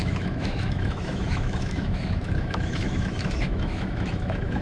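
Steady low rumble and hiss of an outrigger fishing boat at sea, wind and water around the hull, with faint scattered ticks.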